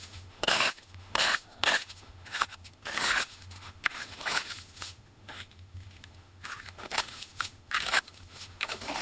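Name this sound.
snow crunching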